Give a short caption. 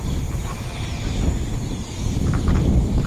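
Wind buffeting the microphone outdoors: a steady hiss.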